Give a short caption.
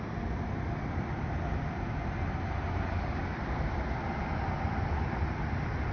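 Steady droning hum of many food-truck generators running together, mixed with road traffic.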